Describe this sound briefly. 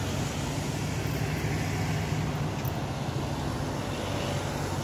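Road traffic noise.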